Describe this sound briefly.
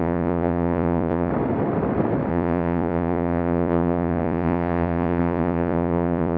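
Paramotor engine and propeller running steadily in flight, with heavy wind noise on the microphone from strong, gusty wind.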